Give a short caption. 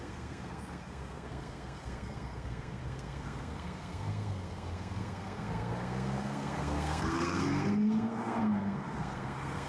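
Sports cars passing one after another in slow street traffic, their engines running at low revs and rising and falling in pitch as each goes by.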